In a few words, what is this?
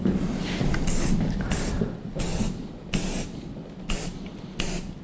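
hairspray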